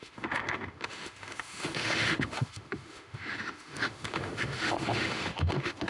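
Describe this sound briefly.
Screws being backed out of a plastic module on a car's heater case and the module worked loose by hand: irregular clicks, taps and plastic scraping and rattling.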